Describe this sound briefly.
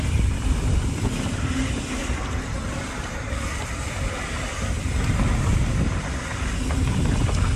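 Wind buffeting the microphone of a mountain bike rider's camera while descending a dirt singletrack, over the rumble of knobby tyres rolling on dirt and rock. Occasional knocks and rattles come from the bike over rough ground.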